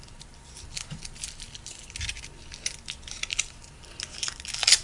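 Foil wrapper crinkling and tearing as it is peeled off a small foil-wrapped chocolate ladybug: a run of light, irregular crackles with a sharper one near the end.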